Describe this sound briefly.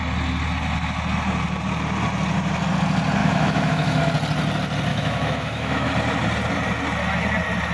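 A Sonalika DI-50 RX tractor's diesel engine runs steadily under working load while its rotavator tills the soil.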